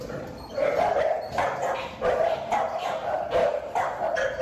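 Dogs barking over and over, about two or three sharp barks a second.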